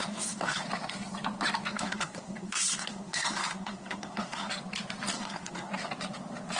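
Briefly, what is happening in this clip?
A clear plastic CD jewel case being handled: irregular sharp clicks and clacks with short rustles, spread through the whole stretch.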